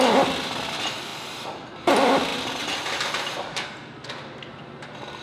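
Metallic clicking and clatter of hand tools working on a 20mm ammunition loader's feed mechanism, with a few sharp clicks near the middle and a sudden louder stretch twice.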